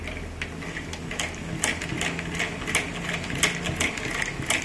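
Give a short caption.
Hand-cranked electric generator being turned.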